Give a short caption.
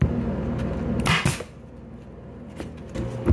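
Arrow staple gun firing staples one at a time, about six sharp shots spread out, some in quick pairs, as it fastens a trim strip along the edge of a golf cart seat cushion base.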